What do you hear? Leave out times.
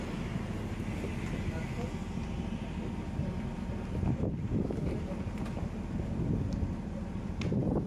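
Steady low engine rumble, with people talking intermittently in the background.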